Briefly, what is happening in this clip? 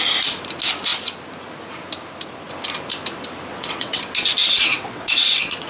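A Y-shaped vegetable peeler scraping strips off raw carrots. Repeated short, hissy scraping strokes, often a few in quick succession, with brief pauses between the runs.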